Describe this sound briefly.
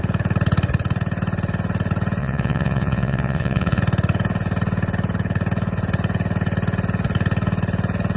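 Diesel engine running steadily.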